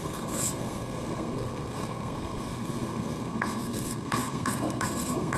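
Chalk writing on a blackboard: after near silence, a quick run of sharp chalk taps and short strokes starts about three and a half seconds in.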